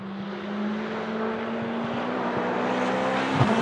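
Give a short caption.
Aston Martin Vantage GTE race car with its 4.0-litre twin-turbo V8 at speed.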